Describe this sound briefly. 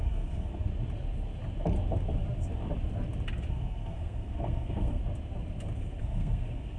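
Passenger train running, heard from inside the carriage: a steady low rumble with occasional sharp knocks at irregular intervals.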